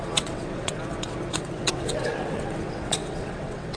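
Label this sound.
poker chips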